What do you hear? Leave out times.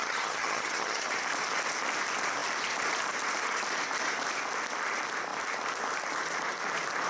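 Steady applause from a roomful of people clapping.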